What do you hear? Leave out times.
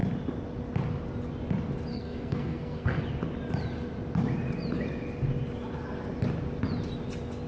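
A basketball bouncing on an outdoor hard court.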